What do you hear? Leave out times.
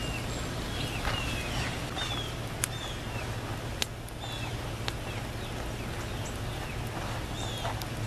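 Small birds chirping again and again over a steady low hum, with a few sharp crackles as straw and wood kindling catches fire in a clay earth oven.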